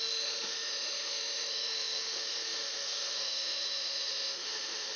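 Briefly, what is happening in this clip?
Electric stand mixer running steadily, a constant motor whine as its twin beaters whip egg whites and sugar into a stiff meringue.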